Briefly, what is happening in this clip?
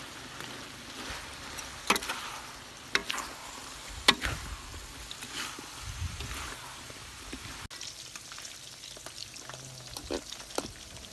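Food frying in hot oil in a metal wok, with a steady sizzle.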